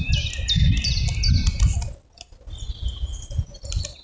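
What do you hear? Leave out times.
A songbird singing a phrase of about ten short, high, falling notes, among soft clicks and low thumps of handling.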